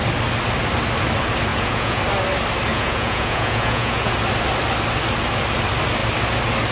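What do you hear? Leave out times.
Heavy rain pouring steadily, with the low, steady drone of the parked tanker truck's diesel engine running underneath.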